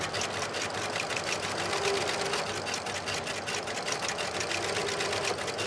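Richpeace industrial stitching machine running, its needle punching carbon-fibre wire through six layers of carbon-fibre fabric with a fast, even mechanical clatter.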